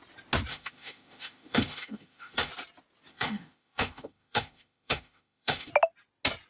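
A long-handled digging tool striking and breaking up a hard-packed earthen floor, about nine sharp strikes at an uneven pace of roughly one a second.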